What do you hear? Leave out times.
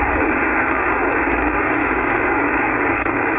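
Icom IC-R70 shortwave receiver's speaker giving hiss and static on the 20-metre amateur band as the tuning knob is turned across a quiet band.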